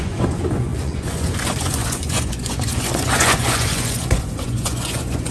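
Aluminium foil crinkling and crumpling as it is peeled off a wrapped smoked brisket, with a knock as the bundle is set down on a plastic cutting board at the start. The crinkling is loudest about three and a half seconds in.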